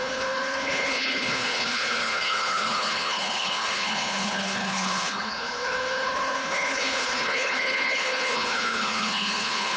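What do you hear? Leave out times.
Makita N1900B 82 mm electric hand planer running and cutting wood in repeated passes.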